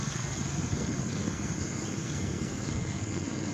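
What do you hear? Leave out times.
Motor scooter engine running steadily under way, heard from the rider's seat, with road and wind noise.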